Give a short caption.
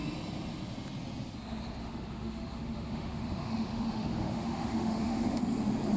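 Heavy diesel dump truck engine running loud and close, with a steady deep hum.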